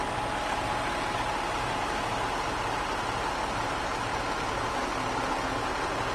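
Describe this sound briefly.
Pierce fire engine's diesel engine idling steadily.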